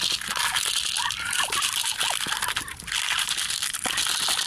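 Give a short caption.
Muscovy ducks feeding from a plastic bowl of dried corn kernels: bills clattering and rattling the kernels, with a steady crunching.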